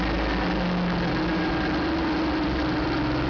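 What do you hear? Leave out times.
Suzuki V-Strom's V-twin engine running at road speed, its note shifting up and down a few times, heard from the moving motorcycle with heavy wind noise on the microphone.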